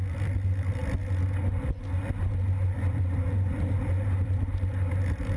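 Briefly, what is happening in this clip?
Wind buffeting a bicycle-mounted camera's microphone at about 25 mph race speed: a loud, steady rumble that holds throughout.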